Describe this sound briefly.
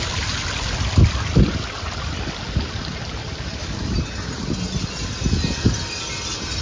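Wind chimes hanging in a tree tinkling faintly over a steady rushing background.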